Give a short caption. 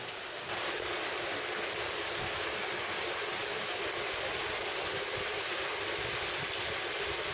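Small waterfall pouring over rocks into a pool, a steady rush of water.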